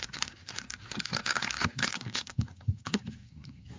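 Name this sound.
plastic bag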